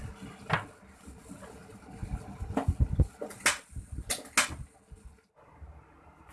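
A covered pot of food bubbling on a gas stove with a low rumble. Several sharp metal clanks come in the first half, as a steel pot is set down on the next burner, and it is quieter for the last couple of seconds.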